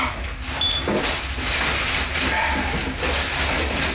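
Cardboard shipping carton rustling and scraping as the boxed laptop inside is slid out of it, with a few soft knocks of box against box.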